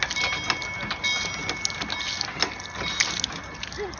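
Water splashing from a hand pump's spout into a wooden trough as the pump handle is worked, with a few sharp knocks from the handle, over a steady low rumble.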